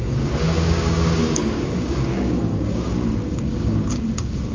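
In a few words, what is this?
traffic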